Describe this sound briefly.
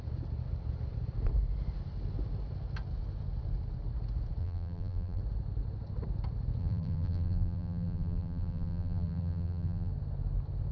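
Jeep Wrangler's engine running at crawling speed on a rocky, sandy trail.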